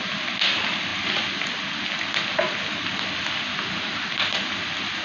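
Whole spices and aromatics frying in hot oil in a wok, a steady sizzle as they are sautéed until they turn yellowish. A few sharp clicks cut through it, the loudest about half a second in.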